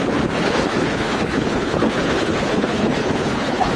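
Steady road and wind noise of a car driving at highway speed: tyres on the pavement and air rushing past, even and unchanging.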